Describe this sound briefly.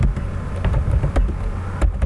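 Computer keyboard keys clicking in quick, uneven succession as text is typed, over a steady low hum.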